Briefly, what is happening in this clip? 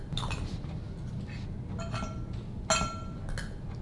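Metal spoon and fork clinking against a plate while someone eats.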